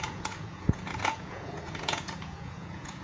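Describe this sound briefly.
Scattered light metallic clicks and taps as a rusty, weakened coil spring is twisted off a washing machine's suspension rod by hand, over a faint steady low hum.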